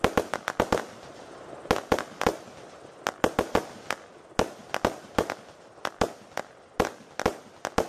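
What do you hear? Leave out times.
Jorge 'Evolution' 100-shot, 20 mm firework battery firing.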